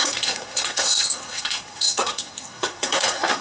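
The brass windscreen of a Svea 123R petrol stove being lifted off the stove's body, giving a series of light metallic clicks and scrapes.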